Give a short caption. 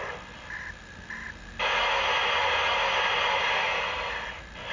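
LGB large-scale model train running on its track.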